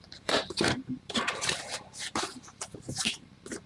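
Cardboard box being handled and its inner box slid out of the outer sleeve. Two sharp knocks come about half a second in, then cardboard scraping and rustling, and another sharp knock a little after three seconds.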